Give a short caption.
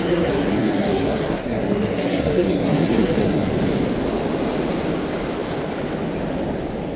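Ocean surf breaking and washing up the sand, with wind on the microphone.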